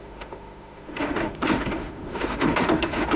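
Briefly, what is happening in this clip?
Irregular short clicks and knocks of plastic parts and wiring being handled inside a floor-standing air conditioner with its front panel off, a dozen or so scattered through.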